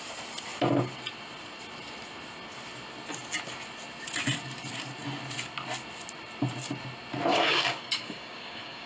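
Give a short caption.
Small wooden molding pieces handled on a workbench.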